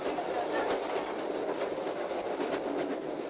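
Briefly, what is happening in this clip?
Passenger train running at speed, heard from inside the carriage.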